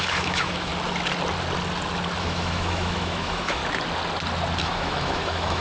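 Shallow creek water flowing and rippling over stones, a steady rush, with a low steady hum underneath and a few scattered sharp clicks.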